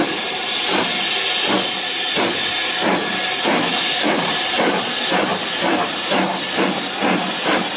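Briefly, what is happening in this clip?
BR Standard Class 5 two-cylinder 4-6-0 steam locomotive starting away with its train.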